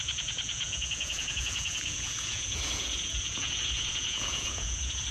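Chorus of insects in tropical undergrowth: a steady high-pitched buzz, with a rapid pulsing trill over it during the first couple of seconds that then fades.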